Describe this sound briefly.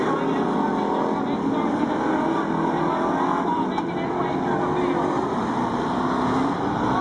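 Several dirt-track stock cars racing at once, their engines blending into one loud, continuous sound. Engine notes rise and fall as the cars go round the track.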